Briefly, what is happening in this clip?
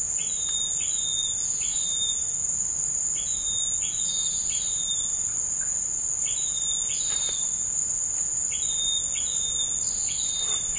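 Loud, steady high-pitched drone of insects in riverside forest.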